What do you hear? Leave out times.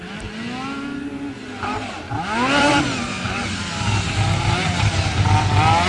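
Snowmobile engine revving up and down as it approaches.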